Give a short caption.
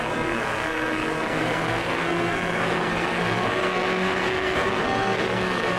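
Crawler bulldozer's diesel engine running steadily under a constant hiss.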